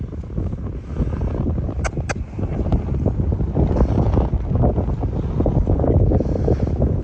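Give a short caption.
Wind buffeting the microphone.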